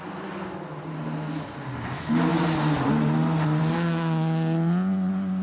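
Rally car driven hard past at speed: the engine grows louder as it approaches, turns loud about two seconds in as it goes by, and its pitch steps up a little near the end.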